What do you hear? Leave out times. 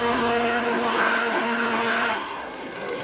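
Husqvarna 125BV handheld blower-vacuum's small two-stroke engine running at high speed while vacuuming fallen leaves.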